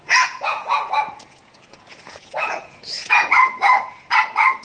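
A run of short, high-pitched animal calls, yips or honks: about four in quick succession near the start, a pause, then about seven more.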